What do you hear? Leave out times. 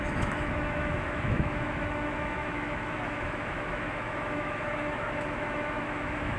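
Steady drone of a ship's machinery: a constant rushing noise with several steady humming tones running through it.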